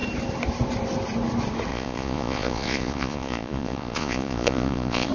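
Rusty ball-nut bearings of a 2013 Ford F-150 electric power steering rack turned by hand, giving a steady rough grinding with scattered clicks. The grinding comes from the bearings rusting after water got in past the rack boot.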